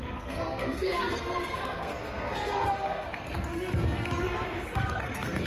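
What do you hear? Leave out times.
Basketball game play in a gymnasium: voices calling out and talking over the ball being dribbled, with a few sharp thuds, all echoing in the hall.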